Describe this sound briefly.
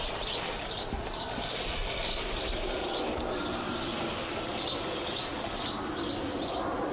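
Motor and gears of a 1/8-scale Mad Torque RC rock crawler whirring as it drives slowly, swelling and easing as the throttle changes.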